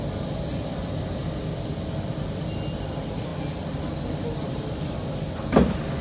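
Kawasaki C151 metro train running on the rail, heard from inside the car: a steady low rumble of wheels and running gear. About five and a half seconds in there is one sharp, loud clunk, and then the rumble grows a little louder with a steady low hum.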